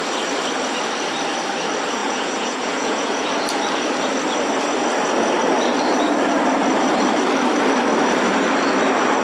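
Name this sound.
insect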